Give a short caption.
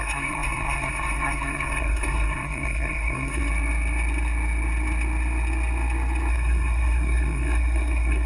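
Motorcycle riding on wet pavement, heard from low on the front fork: the engine runs under a heavy low rumble of wind and road noise.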